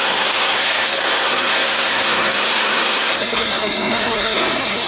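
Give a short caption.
Electric arc welding on steel.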